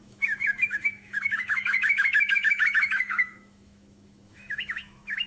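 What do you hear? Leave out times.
Yellow-vented bulbul singing in full voice.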